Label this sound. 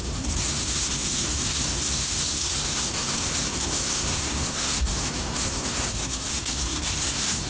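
aluminium foil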